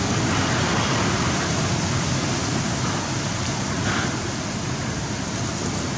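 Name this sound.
storm wind and rain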